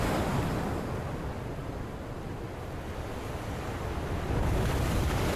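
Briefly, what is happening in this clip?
Sea surf.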